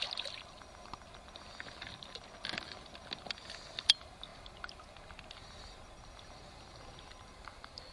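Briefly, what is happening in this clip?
Caught pike splashing at the water's surface as it is pulled up on a chain stringer beside the boat: a few short splashes.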